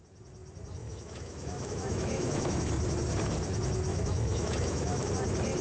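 Crickets chirping steadily over a low rumble, fading in from silence over the first couple of seconds.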